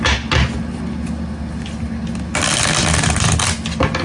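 A tarot deck being shuffled by hand. Two sharp clicks come near the start. About two and a half seconds in, the cards are riffled, giving a fast crackle of flicking cards that lasts about a second.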